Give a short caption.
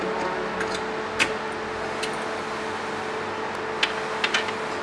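Scattered sharp metallic clicks and taps from a hand tool working on a flatbed printer's metal frame and adjustment parts, over a steady electrical hum.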